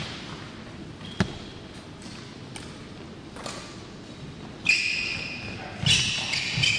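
Badminton racket strings hitting a shuttlecock with sharp cracks, one right at the start and another about a second in, with lighter taps after. Court shoes squeak on the hall floor several times in the second half.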